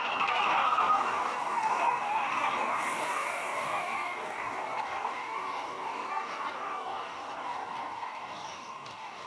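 A Bachmann Class 08 shunter model's DCC sound decoder playing the diesel shunter's engine sound through its small onboard speaker as the train runs, fading gradually as it moves away.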